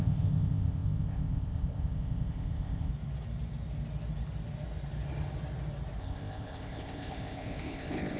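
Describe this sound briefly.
Car engines rumbling at low speed as cars cruise past one after another.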